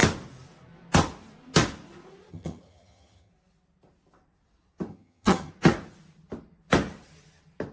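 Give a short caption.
Hammer knocking on a plastic tapping block to seat vinyl floor planks: about a dozen sharp knocks at an uneven pace.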